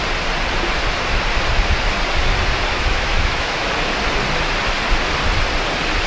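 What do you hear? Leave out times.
Steady rushing of water moving along the boat ride's flume channel, with uneven low rumbles underneath.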